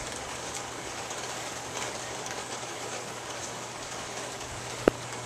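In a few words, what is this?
rain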